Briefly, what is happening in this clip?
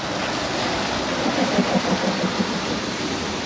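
Steady rain hiss and city traffic on wet streets.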